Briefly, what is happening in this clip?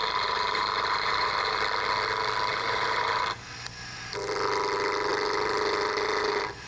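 A spindle gouge cutting a square wood blank spinning on a mini wood lathe, rounding off its corners with a continuous rough cutting noise.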